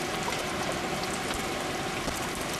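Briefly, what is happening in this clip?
Tempura frying in a pot of deep oil: a steady, dense sizzle and crackle of batter in the hot oil, with a few sharp pops.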